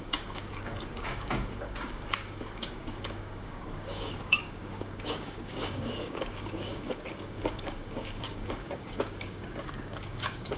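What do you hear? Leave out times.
Close-up eating of spicy squid: chewing with frequent, irregular sharp clicks and taps, as of utensils against a dish. A low steady hum sits underneath.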